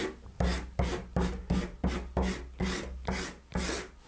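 Soft pastel stick scraping over pastel paper in a run of about ten quick, even strokes, as colour is rubbed in to block in the drawing.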